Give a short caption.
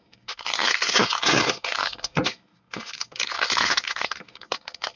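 Trading-card pack wrappers being torn open and crinkled while a stack of cards is handled, in bursts of crackling with short pauses.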